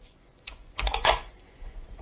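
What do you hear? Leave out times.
Scattered clicks and clunks of a vintage lever-press citrus juicer worked by hand as orange halves are set on its cone and pressed.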